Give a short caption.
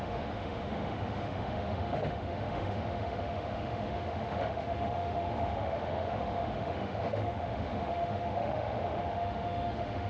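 Keihan 7200 series electric train running at speed, heard from inside the car. A steady rumble of wheels on rail runs under a steady high whine, with occasional knocks from rail joints.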